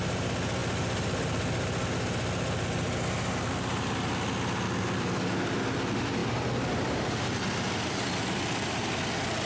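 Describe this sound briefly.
Perkins 1004-4TG four-cylinder turbocharged diesel engine of a 75 kW generator set running steadily at constant speed.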